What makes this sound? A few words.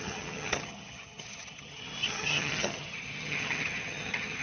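vehicle traffic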